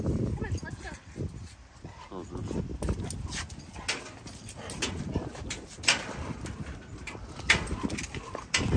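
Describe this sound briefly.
A dog vocalizing amid indistinct voices.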